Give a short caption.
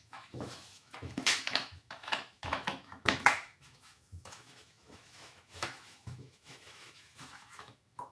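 Irregular handling noises: a series of short knocks and rustles as a plastic bottle of turpentine is set down on a wooden workbench and uncapped, and paper towel is pulled off a roll.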